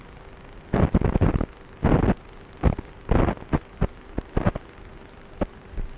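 Irregular bursts of crackling static over a faint steady hum and hiss, from the analog FPV video receiver's audio channel. There is no motor or propeller whine.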